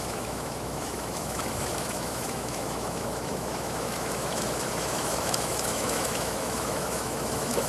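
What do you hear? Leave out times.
Steady wash of sea water and wind along the shore, with a low, steady engine drone from boats on the water underneath.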